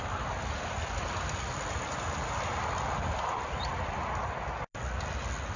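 Wind buffeting the microphone, with the tyre hiss of recumbent trikes and handcycles on tarmac swelling and fading as riders pass.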